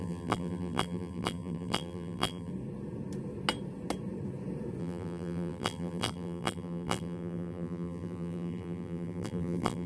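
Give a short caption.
Hand hammer striking a red-hot steel knife blank on an anvil.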